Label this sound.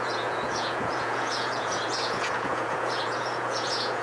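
chirps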